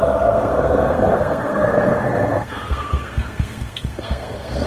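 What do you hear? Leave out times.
Airbus A330's jet engines passing low overhead on final approach with the landing gear down.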